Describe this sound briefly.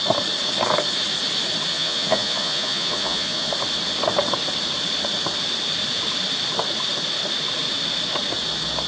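Steady high-pitched drone of insects, with a scattered handful of short soft clicks and smacks.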